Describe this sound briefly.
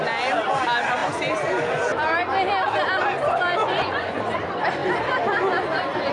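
Speech and crowd chatter: several voices talking at once.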